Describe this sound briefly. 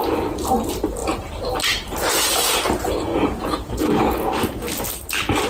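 Close-miked mouth sounds of someone eating rice and curry: chewing and lip smacking, a string of small wet clicks, with soft squelches of rice being mixed by hand on the plate.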